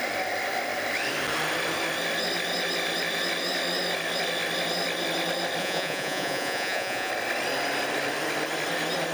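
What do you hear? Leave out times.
Small drone's electric motors and propellers whining, heard from its onboard camera.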